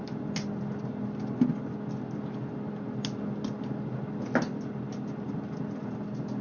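Scattered light clicks and taps at an uneven pace, four of them louder, over a faint steady hum: small camera parts and tools being handled at the repair bench.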